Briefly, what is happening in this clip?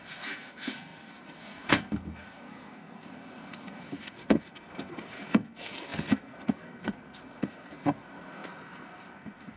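Scattered light knocks and clicks of a pine timber frame being handled and checked, over a steady faint outdoor background.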